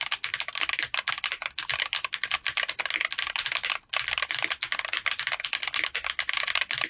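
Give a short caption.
Mechanical keyboard with Akko V3 Cream Black Pro linear switches on an FR4 plate in an aluminium case, with MT3-profile PBT keycaps, being typed on quickly and continuously.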